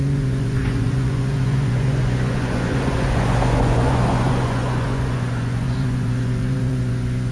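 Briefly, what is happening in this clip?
A steady low mechanical hum.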